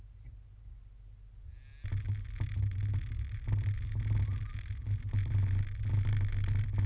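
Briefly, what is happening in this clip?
Vehicle towing a sled over a snowy road.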